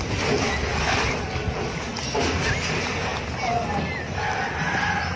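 Newborn Shih Tzu puppy giving a few faint, short squeaks near the middle, over soft irregular clicking and rustling.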